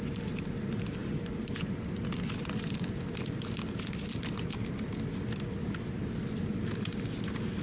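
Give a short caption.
Steady low rumble of a Boeing 787-9 airliner cabin, with a faint steady hum on top.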